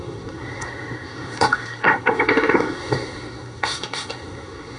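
Small clicks and light knocks of makeup products and packaging being handled, with a quick rattling run of clicks about two seconds in.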